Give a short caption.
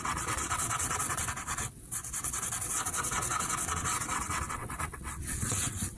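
Paper tortillon rubbing over pencil shading on a paper tile: faint, scratchy rubbing in strokes, with brief breaks between them.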